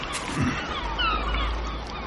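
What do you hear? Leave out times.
Many birds calling at once: a dense, overlapping chatter of short falling calls.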